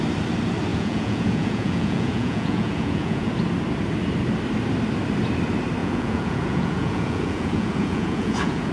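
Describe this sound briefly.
Steady low rumble of road traffic, with a few brief high chirps.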